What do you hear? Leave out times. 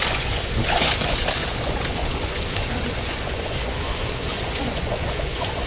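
Pool water sloshing as a dog swims.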